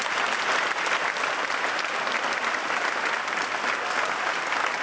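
An audience applauding steadily, many hands clapping in a dense, even patter.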